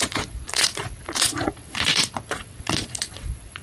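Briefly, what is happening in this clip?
Thick slime being squashed and pulled by hand, giving short sticky crackles and squelches.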